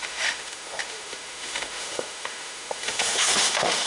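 Paper bags and newspapers rustling and crinkling as a cat shifts around inside them: faint scattered rustles at first, then louder, busier crackling in the last second.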